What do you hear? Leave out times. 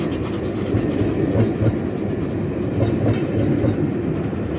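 A long passenger train of coaches running past close by: a steady rumble of wheels with clickety-clack over the rail joints.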